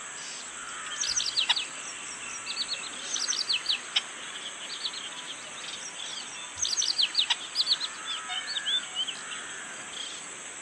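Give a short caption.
Small birds chirping.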